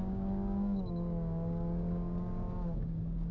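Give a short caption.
Toyota Yaris 2NR four-cylinder engine with an aftermarket droning exhaust, pulling under acceleration.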